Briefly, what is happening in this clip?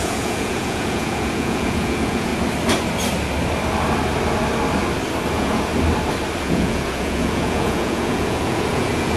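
Interior of a 2012 NABI 40-SFW transit bus under way, heard from the rear seats: the rear-mounted Cummins ISL9 diesel runs steadily under road noise.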